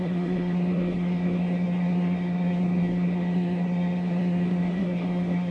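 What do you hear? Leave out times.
Window air conditioner running with a steady, even hum.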